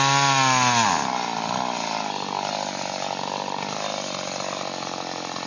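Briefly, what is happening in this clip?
Two-stroke chainsaw revving up from idle and cutting into a teak trunk at full throttle, its engine pitch sagging and recovering several times under load.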